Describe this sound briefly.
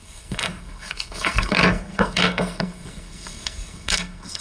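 Small interlocking buckeye-wood puzzle pieces clicking and knocking against each other and a wooden tabletop as a 3D jigsaw puzzle is taken apart by hand.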